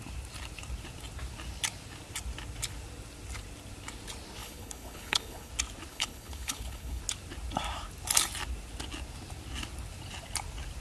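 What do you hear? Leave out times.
A person chewing and biting food, with frequent short crunches and clicks.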